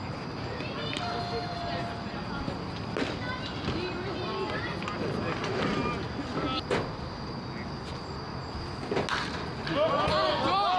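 Two sharp cracks at a baseball game, about two and a half seconds in and about eight and a half seconds in; the second is a bat hitting a pitched ball and is followed by players and spectators shouting. Faint distant voices lie underneath.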